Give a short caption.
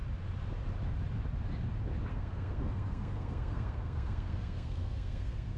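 A car driving along a road: a steady low rumble of engine and road noise with a wash of wind on the microphone.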